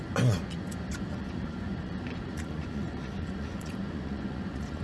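A man chewing a mouthful of food, with faint clicks of a fork, over a steady low hum inside a car's cabin. A short voiced sound comes about half a second in.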